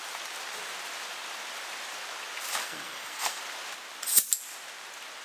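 Steady hiss of heavy rain, with a few faint knocks and one short, sharp, high-pitched hiss about four seconds in.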